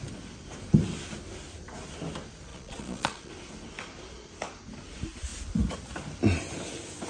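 Footsteps and handling bumps from someone walking through empty rooms, heard as irregular soft thumps with a sharper knock about half a second in.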